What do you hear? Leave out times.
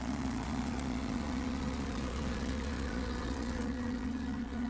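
Ford 8N tractor's four-cylinder flathead engine running steadily under load, driving a rear-mounted rotary brush hog mower through long grass.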